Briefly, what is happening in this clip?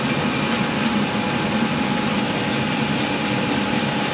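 Bandsaw mill running, its band blade sawing through a log: a steady machine drone with sawing noise.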